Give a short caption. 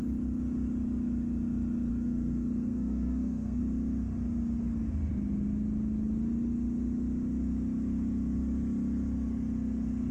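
ATV engine running steadily under way.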